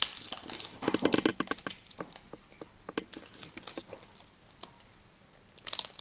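Foil trading-card packets being torn open and crinkled: runs of sharp crackling tears, loudest about a second in, with another short crackle near the end.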